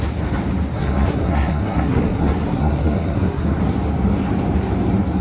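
1976 Düwag GT8 articulated tram running between stops, heard from inside the passenger saloon: a steady low rumble of the wheels and bogies on the track, with light rattling.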